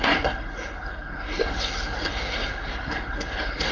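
A single sharp click about a quarter second in, then quiet room tone with a low steady hum.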